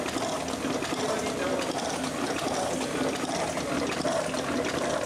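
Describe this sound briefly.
Ballpoint pen refill assembling machine running: a steady, dense rattle of many small clicks from its feeder and mechanism.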